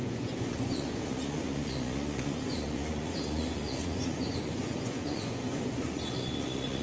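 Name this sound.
bird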